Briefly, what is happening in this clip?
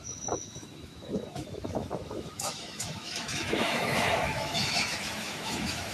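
A goods train of open box wagons passing close on the adjacent track, heard from the open door of a moving passenger train.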